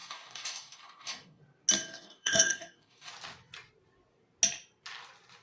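Ice cubes dropped into glass tumblers: a handful of separate sharp clinks against the glass, some ringing briefly.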